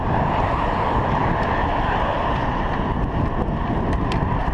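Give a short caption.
Wind rumbling over a chest-mounted action camera on a moving bicycle, mixed with tyre noise on asphalt, with a thin steady whine running underneath.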